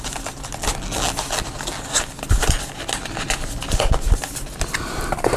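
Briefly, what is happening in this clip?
Cardboard packaging being handled: rustling and scraping of a paper box and insert, with a few light taps and clicks.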